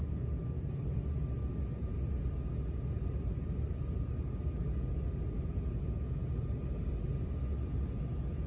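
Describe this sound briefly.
Cabin noise inside an Embraer 195 on approach: a steady low rumble of its turbofan engines and the rushing air.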